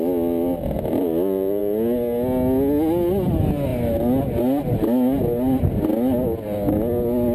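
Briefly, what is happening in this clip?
Kawasaki KX65 two-stroke single-cylinder engine heard from on the bike, revving hard under racing throttle. Its pitch climbs and falls away again and again as the rider accelerates, shifts and backs off.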